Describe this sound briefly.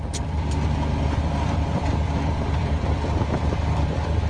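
New Holland tractor's diesel engine running loud at raised revs.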